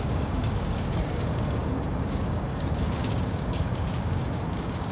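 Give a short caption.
Steady ambient rumble of a public station concourse with scattered footstep clicks.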